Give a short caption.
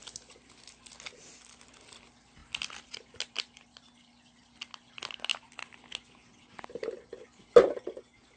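Clear plastic wrapping and a small packet crinkling and tearing in hands, in quick irregular crackles.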